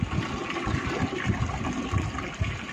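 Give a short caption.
Tap water running into a plastic bucket of soapy water while jeans are hand-washed in it, with water splashing and pouring off the cloth as it is dunked and lifted out.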